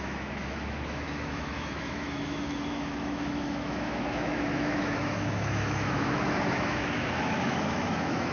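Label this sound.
truck traffic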